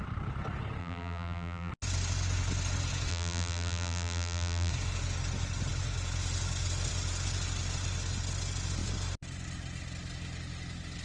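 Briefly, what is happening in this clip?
Large farm tractor's diesel engine running steadily, a low even drone.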